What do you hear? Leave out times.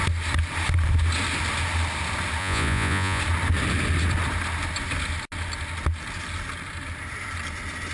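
Bobsled's steel runners rumbling and scraping along the ice track at speed.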